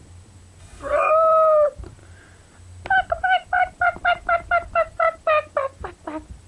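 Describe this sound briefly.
A woman making silly vocal noises: a quick rising squeal.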